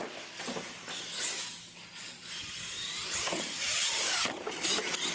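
Electric motors of a radio-controlled monster truck whining as it is driven hard over ramps on a concrete floor, rising and falling with the throttle, with a few sharp knocks as it lands and hits the ramps.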